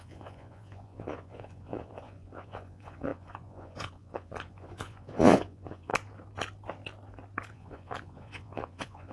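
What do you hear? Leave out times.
Chewing and crunching of fried fish and rice, picked up close by a clip-on microphone.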